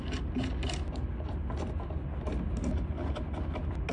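Small irregular metallic clicks and scraping as terminal screws are tightened down onto the standoffs of a battery module, with one sharper click about four seconds in.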